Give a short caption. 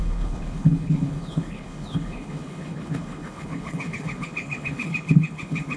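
Bird calls: two quick falling chirps.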